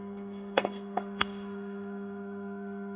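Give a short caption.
Steady low mains hum from powered-up valve transmitter equipment with a 2,500-volt high-voltage supply.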